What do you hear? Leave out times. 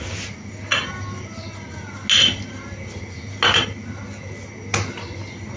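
Wooden rolling pin knocking against a stone rolling board while a ball of dough is rolled out.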